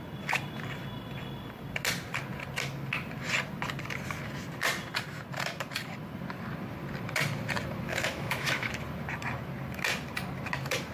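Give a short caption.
Scissors snipping through a paper cup's wall, cutting it into strips.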